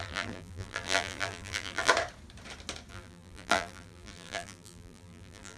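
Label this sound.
markers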